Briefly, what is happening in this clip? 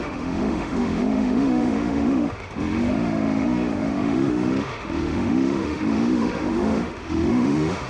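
2022 GASGAS EC250 two-stroke dirt bike engine revving up and down under constant throttle work.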